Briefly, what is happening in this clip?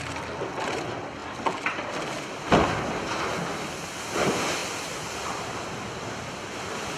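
Side launch of the cargo ship Arklow Venture.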